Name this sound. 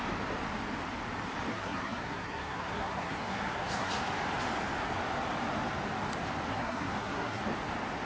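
road traffic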